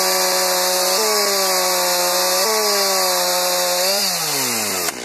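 Stihl MS 290 gas chainsaw, a 56.5 cc two-stroke with its stock muffler, cutting through a log at full throttle. Its engine note sags under load and picks back up twice. About four seconds in, the cut finishes and the revs fall away sharply.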